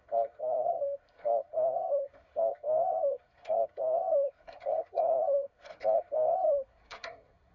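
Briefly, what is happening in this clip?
Spotted dove cooing in runs of quick, low coos.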